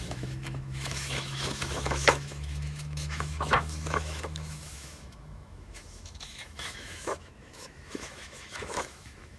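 Pages of a paperback coloring book being turned and handled by hand: a series of short paper rustles and flaps. A low steady hum runs under the first half and stops about four and a half seconds in.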